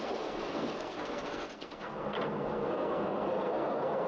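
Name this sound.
car horn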